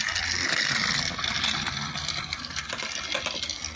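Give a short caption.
Battery-powered Thomas TrackMaster toy engine running along plastic track: its small motor whirring and the wheels rattling over the track.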